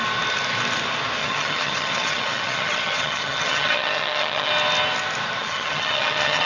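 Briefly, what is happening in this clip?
HO-scale model train running on the layout, its locomotive sound playing a steady engine drone made of several held tones, over light rapid clicking.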